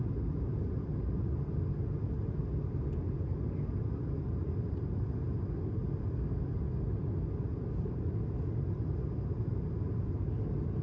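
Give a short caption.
Steady cabin noise inside an Airbus A220-300 on descent: a low, even roar of airflow and its Pratt & Whitney PW1500G geared turbofan engines, with faint steady tones over it.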